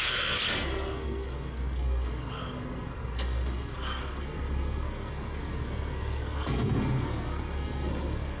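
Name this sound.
truck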